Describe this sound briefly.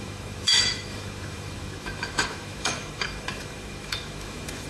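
Hand rivet tool setting rivets in a sheet-metal part: a string of separate sharp metallic clicks and clinks.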